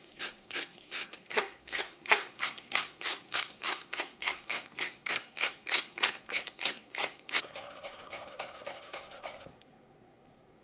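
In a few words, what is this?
pepper mill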